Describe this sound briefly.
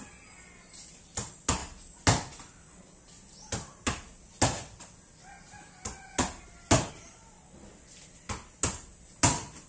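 A small rubber ball bouncing on a hard floor and being hit, over and over, often in quick pairs of knocks. A rooster crows in the background a few times.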